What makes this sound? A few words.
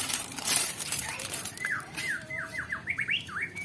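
plastic bag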